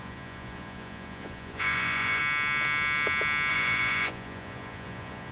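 A steady electric buzzing tone sounds for about two and a half seconds, starting about two seconds in and cutting off sharply, over a low steady rumble.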